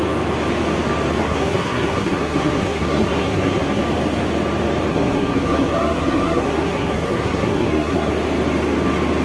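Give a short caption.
Steady drone of a car ferry's engines and machinery on its enclosed vehicle deck: a deep hum with a thin steady whine running through it.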